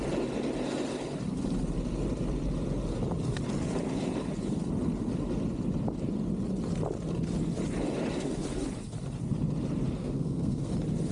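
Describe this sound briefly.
Steady rush of wind buffeting the camera's microphone at speed, mixed with the scrape of a snowboard sliding over groomed piste snow.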